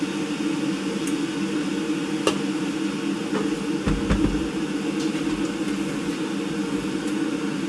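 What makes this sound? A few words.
hum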